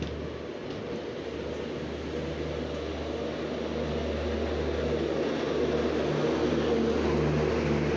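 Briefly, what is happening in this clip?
A passenger train's coaches rolling past close by on the adjacent track, heard from another train.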